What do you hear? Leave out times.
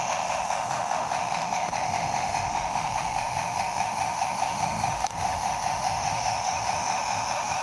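Small electric motor and plastic gearbox of a battery-powered toy truck whining steadily as it drives along.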